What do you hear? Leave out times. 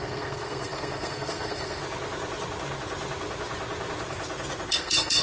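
Washing machine running with a steady mechanical hum.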